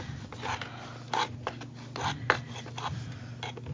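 Cotton wool being pushed and stuffed into an empty plastic water bottle: irregular scratchy rubbing and rustling strokes, the sharpest about two and a half seconds in.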